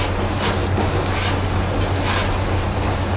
Il suono circolare e idraulico-meccanico della lavanderia a gettone di via Palestro.